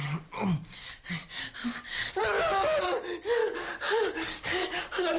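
A man in the grip of a nightmare. He groans in his sleep at first. From about halfway he breaks into rapid, panicked gasping cries, about two a second, each rising and falling in pitch.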